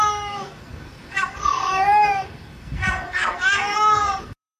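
Kitten meowing four times in drawn-out, high calls, the third one short; the sound cuts off abruptly near the end.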